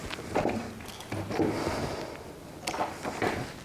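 Hands handling dried wreath materials: soft rustling with several short clicks and taps spread through it.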